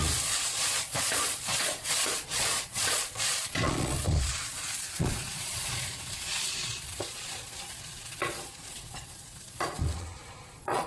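A wooden spatula scrapes and stirs crisp-fried egg and scallion pancake pieces in a wok while the oil still sizzles, with a rapid run of scraping strokes at first. The sizzle thins as the pieces are scraped out onto a plate, with scattered knocks of the spatula against the wok and one loud knock near the end.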